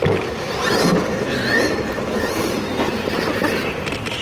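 Radio-controlled scale monster truck landing from a jump with a sharp thump, a smaller knock about a second later as it bounces, then driving on across the dirt with its motor and tyres running.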